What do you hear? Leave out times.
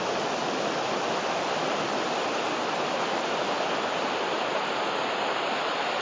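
Vydra mountain river rushing steadily.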